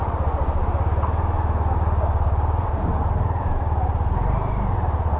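Hero Xpulse 200's single-cylinder engine running steadily at low revs, its exhaust a low, even pulse.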